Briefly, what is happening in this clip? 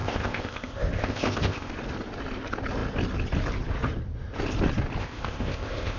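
Heavy wind buffeting the camera microphone on a fast downhill mountain bike descent, with tyres running over loose dirt and rocks and irregular knocks and rattles from the bike over rough ground.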